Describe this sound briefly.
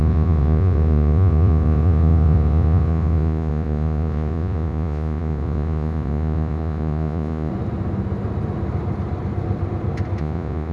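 Mercedes-Benz Tourismo coach's diesel engine running, heard from inside the coach as a low drone.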